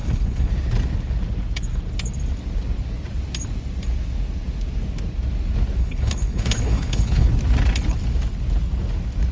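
Inside a car's cabin: a steady low rumble from the tyres and suspension jolting over a rutted, frozen snow-packed road, with scattered rattles and knocks as the car shakes.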